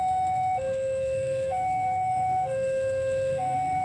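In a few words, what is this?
level-crossing alarm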